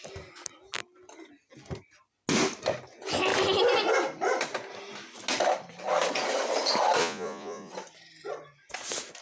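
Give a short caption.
A person's voice making wordless play noises and calls in bursts, with a few sharp knocks among them.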